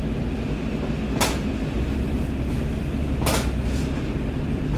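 Steady low room hum, broken by three short sharp clicks or knocks: about one and a half seconds in, about three and a half seconds in, and near the end.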